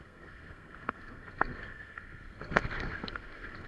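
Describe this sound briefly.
Mountain bike clattering down a rough dirt singletrack: the frame, chain and fork rattle and knock over bumps and roots above a steady rush of tyres on dirt, with a few sharp, loud knocks.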